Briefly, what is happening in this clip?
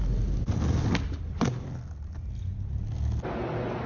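Skateboard wheels rolling on pavement, with repeated sharp clacks and thuds as the tail pops and the board lands during flat-ground tricks. The sound shifts abruptly at several cuts between clips.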